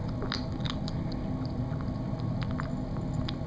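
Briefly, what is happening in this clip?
A kitten chewing and biting its food from a ceramic ramekin: small irregular clicks and crunches, a few sharper ones scattered throughout.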